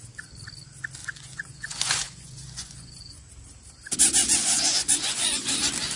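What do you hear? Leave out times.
Coucal nestlings in their grass nest giving a rapid, raspy buzzing call while begging with open gapes.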